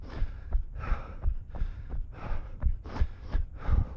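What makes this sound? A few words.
runner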